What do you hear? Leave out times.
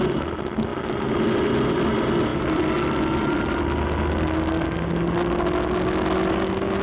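Racing Locost's 1300cc engine at full racing pace, climbing in pitch through the gears.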